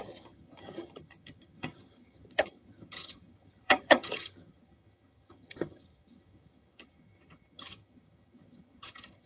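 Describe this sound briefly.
Irregular clicks, knocks and short scrapes of hand work on metal and plastic parts behind a car's front bumper cover.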